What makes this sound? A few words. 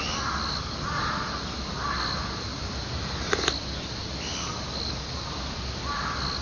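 crow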